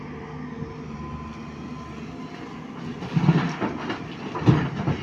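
JCB tracked excavator's diesel engine running steadily. A little past halfway, and again about a second later, come two loud bursts as rock and mud from its bucket tip into the steel bed of a Tata dump truck.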